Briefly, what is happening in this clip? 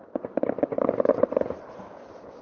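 Fireworks going off.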